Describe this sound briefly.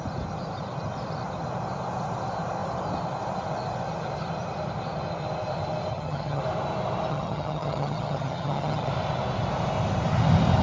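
A Boeing 767 airliner's jet engines on landing, growing louder as it approaches.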